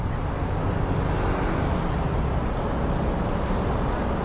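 Yamaha Aerox scooter on its stock exhaust, its single-cylinder engine running steadily while being ridden in traffic, mixed with wind rush over the helmet camera's microphone.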